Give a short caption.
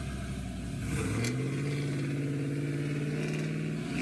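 A pickup's engine runs loudly.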